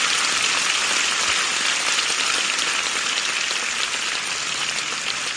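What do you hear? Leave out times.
A steady, finely crackling hiss like falling rain, fading slightly.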